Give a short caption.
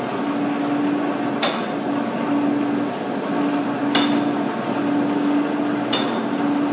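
Electric heat cannon's fan blowing steadily with a low hum.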